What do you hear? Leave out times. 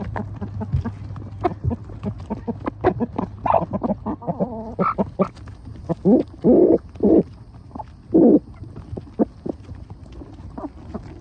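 Chickens pecking fast at black soldier fly larvae on the ground.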